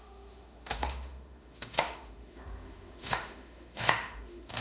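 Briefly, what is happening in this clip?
Kitchen knife dicing an onion on a wooden cutting board.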